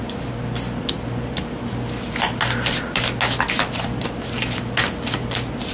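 Tarot cards handled and shuffled by hand on a table: a card set down at the start, a few light clicks, then a quick run of sharp card snaps and slaps from about halfway through.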